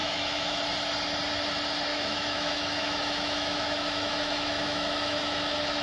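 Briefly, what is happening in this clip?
CNC router spindle running steadily, its fine engraving bit carving relief into a wooden panel: a steady whine over the hiss of cutting wood.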